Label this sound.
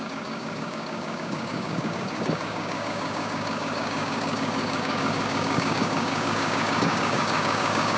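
diesel engine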